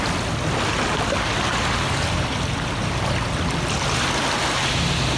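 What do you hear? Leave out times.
Small waves lapping on a sandy, pebbly shore.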